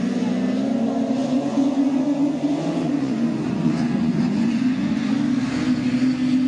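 A pack of autograss racing cars running hard together, their engines blending into one loud, steady drone whose pitch wavers as the drivers work the throttles.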